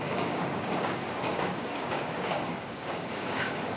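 Steady room noise of an audience in a hall: a low murmur and rustling, with a few faint knocks.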